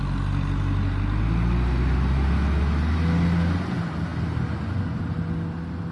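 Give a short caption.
Kubota M6040SU tractor's four-cylinder diesel engine working under load while its rear rotavator tills wet mud. The engine note rises and falls repeatedly as the revs change, and it gets louder as the tractor comes close.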